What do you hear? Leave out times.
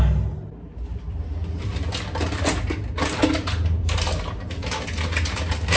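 Crinkling plastic wrapping of a hotel dental kit being handled and opened: a rapid patter of crackles and clicks.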